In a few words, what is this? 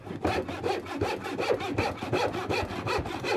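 rasping and strikes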